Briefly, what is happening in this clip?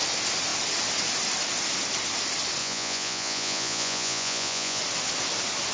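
Hail pelting a concrete courtyard: a dense, steady hiss of falling hailstones.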